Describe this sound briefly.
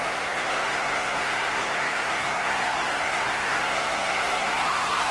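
Audience ovation: loud, steady applause and cheering, with single voices calling out above it.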